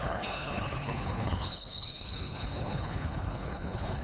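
Basketball bouncing on a hardwood gym floor during play, with short high sneaker squeaks and running footsteps, echoing in a large gym.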